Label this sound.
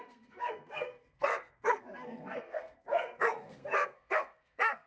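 dog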